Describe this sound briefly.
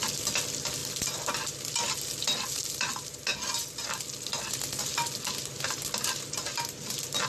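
Mustard seeds and urad dal sizzling in hot oil in an aluminium pressure cooker.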